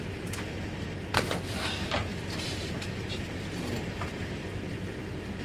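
A steady low rumble, with a few sharp knocks and rattles; the loudest knock comes about a second in.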